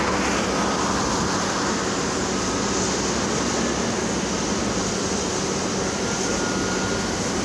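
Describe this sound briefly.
Diesel engines of construction machinery running with a steady hum, mixed with the noise of traffic, which swells several times as vehicles pass.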